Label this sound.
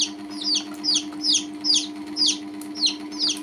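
chick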